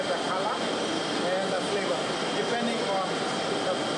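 Ice cream factory processing machinery running with a steady noise and a thin high whine, under a man talking.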